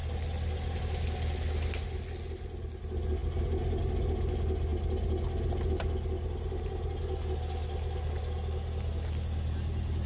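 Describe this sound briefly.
Jaguar F-Pace SVR's supercharged 5.0-litre V8 idling with a steady low exhaust rumble.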